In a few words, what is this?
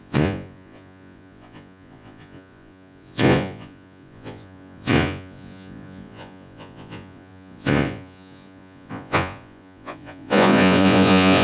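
drill press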